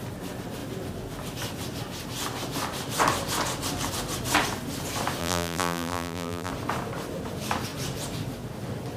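Cloth rubbing over a marker-drawn chart, wiping the drawing off in a series of short strokes; faint.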